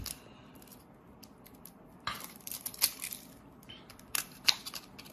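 Hands handling and opening a cardboard box of playing cards: scattered short scratches, rustles and light clicks of the paper box.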